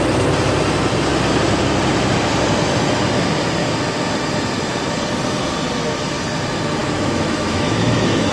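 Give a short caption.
Fendt 936 Vario tractor's six-cylinder diesel engine running steadily under load with a Veenhuis slurry tanker, along with the tanker's machinery noise.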